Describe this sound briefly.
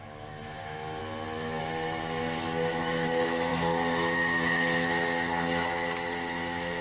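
Small two-stroke moped engine running steadily as the moped rides past.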